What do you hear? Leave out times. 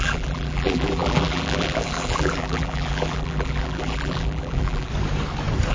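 Water splashing and lapping at a small boat's hull, with wind on the microphone.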